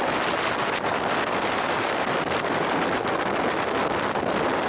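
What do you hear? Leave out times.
Motorboats at planing speed, a Sea Ray 40 express cruiser among them: a steady rush of engine and water noise, with wind buffeting the microphone.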